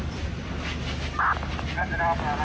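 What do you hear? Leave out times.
Steady low rumble of fire apparatus engines running.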